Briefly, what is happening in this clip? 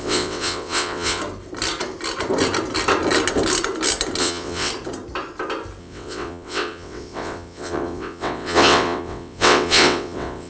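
Ratchet wrench clicking rapidly as it turns out the bolts holding a tile saw's post to its base, in several runs with short pauses.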